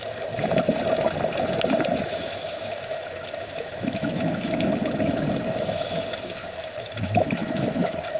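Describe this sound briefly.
Underwater water noise recorded by a camera below the surface.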